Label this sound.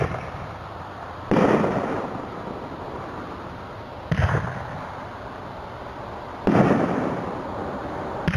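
firework cake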